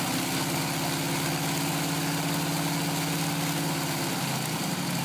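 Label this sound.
radial engine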